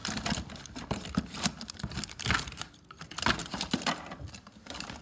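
Irregular clattering and rattling of hard plastic and metal fishing tackle as a hand rummages through a tackle box and lifts out a spinning reel.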